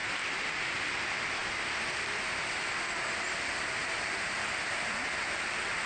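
Steady, even rushing noise of flowing water.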